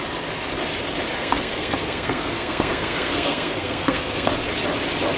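Wild mushrooms and vegetables sizzling in a cast-iron pan while a wooden spoon stirs them, with small scrapes and knocks of the spoon against the pan now and then. The steady sizzle is the moisture just about cooked out of the mushrooms.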